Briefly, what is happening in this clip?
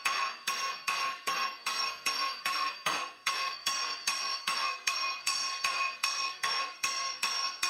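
Rounding hammer striking red-hot 3/8-inch mild steel square stock held on the diamond on a JHM Shaper anvil, driving straight down to spread a leaf.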